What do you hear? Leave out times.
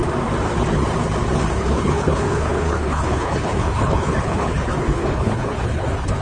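Ferrari 308 GTSi's V8 engine heard from inside the cabin, running steadily under way with road and wind noise.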